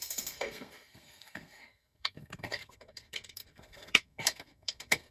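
Long-handled ratchet loosening the cylinder head bolts on a Ford 4.6-litre four-valve DOHC Cobra V8: a sharp knock at the very start, then irregular ratchet clicks from about one and a half seconds in as the handle is worked back and forth.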